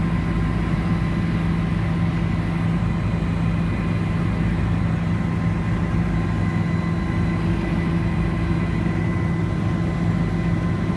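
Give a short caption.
Helicopter in steady flight heard from inside the cabin: a constant low engine and rotor hum with a thin, steady high whine over it, unchanging throughout.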